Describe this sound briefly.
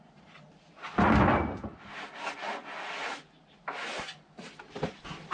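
Freshly sawn English walnut being handled on the sawmill: scattered wooden knocks and several short rubbing, scraping strokes.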